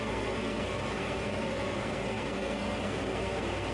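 Steady hum and hiss inside the restroom of a Long Island Rail Road M9 railcar: the car's ventilation and running noise, unchanging throughout.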